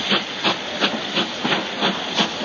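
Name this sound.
steam locomotive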